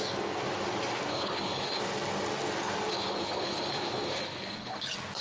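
Shrimp and fried rice sizzling in a hot wok, a steady hiss. Near the end come three sharp clanks of a steel ladle against the wok, each louder than the last.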